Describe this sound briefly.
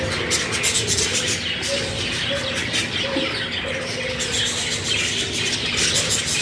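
A flock of budgerigars chattering continuously: dense warbling and chirping with many short clicks, and a string of short lower notes repeating underneath.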